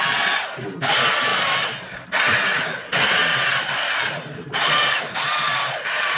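Handheld power carving tool grinding into rosewood in repeated passes of one to two seconds each, with short breaks between them. A whine bends in pitch through each pass.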